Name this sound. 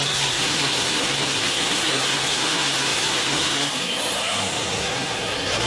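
tractor engine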